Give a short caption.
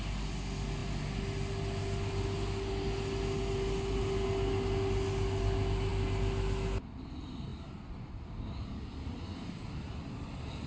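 Road traffic on wet pavement: cars, vans and trucks driving past, with tyre noise and engine hum.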